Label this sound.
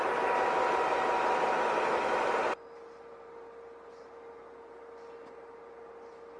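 heavy machinery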